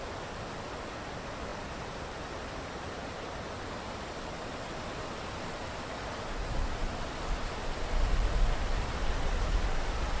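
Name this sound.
water feature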